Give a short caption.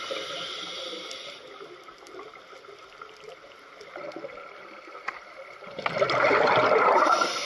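Scuba diver breathing through a regulator underwater.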